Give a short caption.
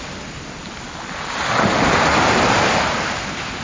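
Small ocean waves breaking and washing up a sandy beach.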